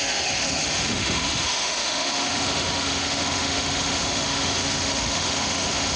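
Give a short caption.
Ford F-550 service truck's engine and hydraulic system running as the outrigger stabilizer leg and service crane are worked, a steady mechanical hum with a whine.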